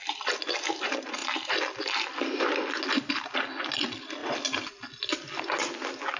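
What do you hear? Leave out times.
A person chewing food, with wet smacking and crunching and many small mouth clicks.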